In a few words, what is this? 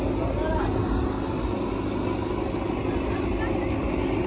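backhoe loader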